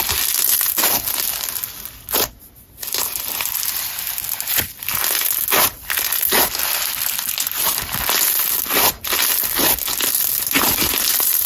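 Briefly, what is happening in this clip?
Clear-base slime with snow fizz and foam beads being squeezed and kneaded by hand, giving dense crunchy crackling with many sharp pops and clicks.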